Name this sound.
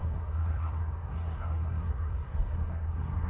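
goose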